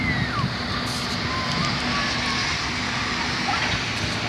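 Steady outdoor hiss with a low rumble, and a few short bird chirps cutting through it, the first a falling whistle right at the start.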